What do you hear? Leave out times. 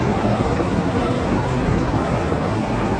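Fast, muddy floodwater rushing in a steady, unbroken roar.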